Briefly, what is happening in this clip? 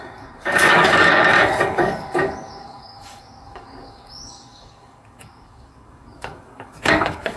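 Irregular clicks, knocks and rustling from a budgerigar and its wire cage, with a few short faint chirps.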